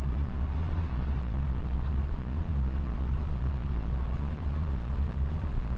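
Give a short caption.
Steady low rumble of distant engines.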